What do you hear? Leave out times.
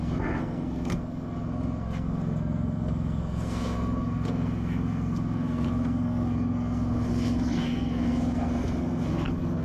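Semi truck's diesel engine idling steadily, with scattered knocks and rattles of someone climbing into and moving about the cab.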